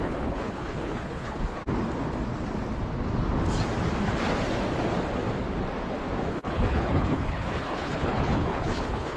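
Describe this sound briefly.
Wind rushing across the microphone over the wash of water at the shoreline, a steady noise with two brief dropouts.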